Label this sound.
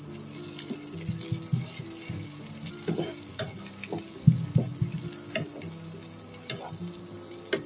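frying onion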